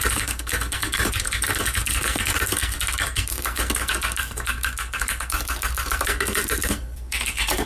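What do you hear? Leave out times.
Fast typing on clicky mechanical keyboards: dense runs of sharp key clicks, played as back-to-back runs with three short pauses between them. The runs go from Cherry MX Blue switches on a Thermaltake MEKA Pro, to Razer Green switches on a Razer BlackWidow X Chroma, to a third board, ending on a keyboard with generic Cherry-clone blue switches.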